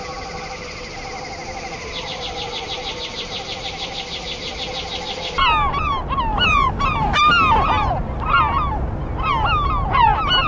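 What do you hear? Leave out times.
A fast-pulsing, insect-like buzz.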